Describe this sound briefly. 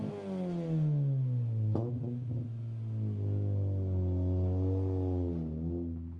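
Chevrolet Cobalt's engine being revved over and over, its pitch rising and falling with each blip.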